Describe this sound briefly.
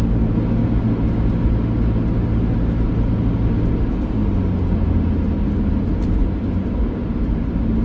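A car engine running steadily over low road rumble while driving, its note shifting up and down a few times as the engine speed changes.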